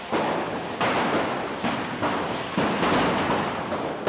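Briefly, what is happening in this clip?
Cordà cane rockets (canyes) going off all around at close range, hissing and spitting as they skitter along the street.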